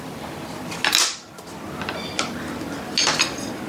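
Wooden strips clacking as they are set down on a plywood panel and knocked against one another: one loud clack about a second in, then a quick run of three clacks just after three seconds in.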